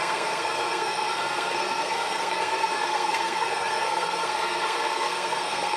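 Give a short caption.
Milling machine running an involute gear cutter through a metal gear blank held in a dividing head: a steady machine sound with a steady whine.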